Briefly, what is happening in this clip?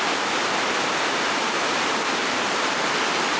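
Water released from a dam outlet, falling in a jet into the stilling basin and churning down the channel below: a steady, unbroken rush of white water.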